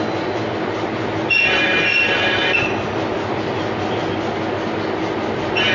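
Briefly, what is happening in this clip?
Metal lathe running with a steady hum.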